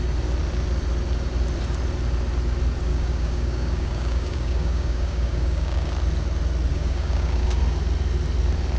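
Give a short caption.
A steady low hum with a faint hiss, unchanging, with no distinct knocks or other events.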